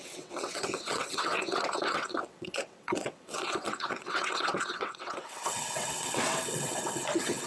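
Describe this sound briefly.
Wooden spoon stirring a thick, wet dipping sauce in a glass bowl: irregular scraping, sloshing and light taps against the glass.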